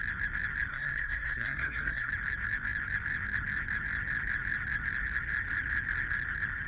BiHu Park, Taipei City - Frogs sound
In the park, At the lake, Frogs sound, Traffic Sound
Binaural recordings
Neihu District, Taipei City, Taiwan